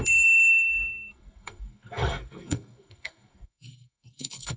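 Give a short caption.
Small magnetic balls clicking and scraping as fingers press on blocks of them and slide a thin plastic card between them, with low handling bumps.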